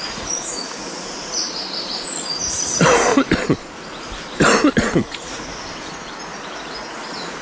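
A person coughs twice, about three seconds in and again near five seconds, over the steady rush of a swollen, fast-running river, with birds chirping faintly.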